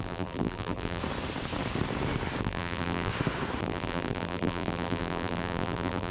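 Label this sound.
rain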